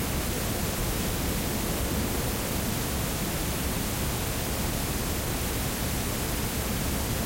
211005 PanormosBeach RoomtoneMorning F
Room sound of a hotel room on a quiet morning at Panormos Beach on the Greek island of Mykonos. The refrigerator and water system can be heard, as well as occasional activity of people outside as well as the seashore in the background.
These are the FRONT channels of a 4ch surround recording.
Recording conducted with a Zoom H2n.